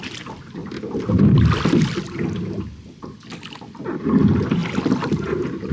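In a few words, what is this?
rowing oars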